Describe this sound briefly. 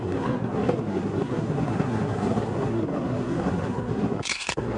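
Steady wind noise buffeting a camcorder microphone.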